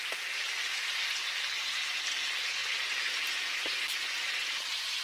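Perch frying in butter in a pan, a steady sizzle with a few faint pops.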